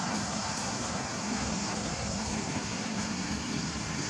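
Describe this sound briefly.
A motor vehicle passing.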